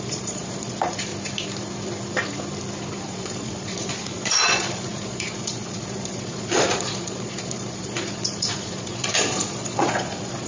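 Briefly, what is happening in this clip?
Kwek kwek, eggs coated in orange flour batter, deep-frying in hot oil in a pot: a steady sizzle. Scattered clicks and knocks of a metal utensil against the pot come through it.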